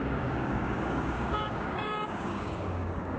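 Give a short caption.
Street traffic: cars, minibuses and auto-rickshaws passing with steady engine and tyre noise, and occasional horn toots.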